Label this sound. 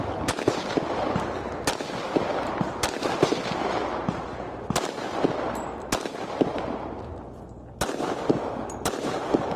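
pistol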